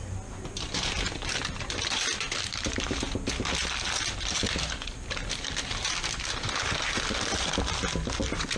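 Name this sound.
aluminium foil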